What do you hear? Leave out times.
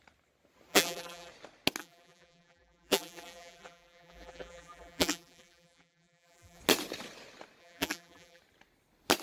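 A 'Sammy the Bull' consumer firework cake from Black Market Fireworks firing shot after shot.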